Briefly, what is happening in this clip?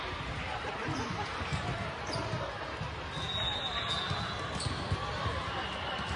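Busy indoor sports-hall ambience on hardwood courts: a constant hubbub of many voices, with balls bouncing on the floor over and over and short high squeaks now and then.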